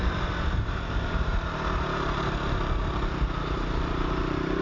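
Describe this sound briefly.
KTM RC motorcycle's single-cylinder engine running under way, its pitch repeatedly rising with the throttle and falling back as the rider shifts and eases off.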